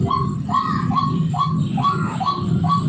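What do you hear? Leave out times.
White-breasted waterhen (ruak-ruak) calling.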